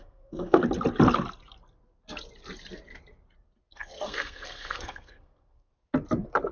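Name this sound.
sink water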